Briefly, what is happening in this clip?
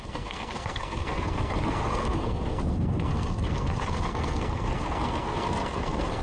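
Mountain bike descending a gravel downhill trail at speed: steady wind buffeting the camera microphone over the rumble and rattle of tyres and bike on loose stones.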